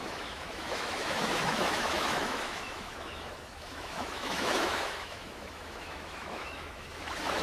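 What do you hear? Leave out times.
Small ocean waves breaking and washing up a sandy beach.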